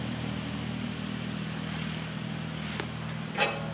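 Crickets chirping steadily in the grass over a low steady hum, with a few short knocks near the end.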